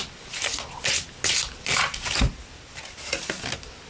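Deck of tarot cards being shuffled by hand: about a dozen short, quiet card snaps and slides at uneven spacing, thinning out near the end.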